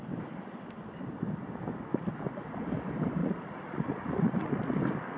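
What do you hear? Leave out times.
Outdoor street ambience: wind rumbling on a handheld camera's microphone over the noise of street traffic.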